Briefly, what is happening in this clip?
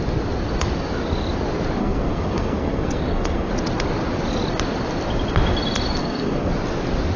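Wood fire crackling.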